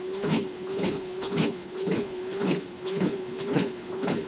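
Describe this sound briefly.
Treadmill running at walking speed on an incline: a steady motor whine.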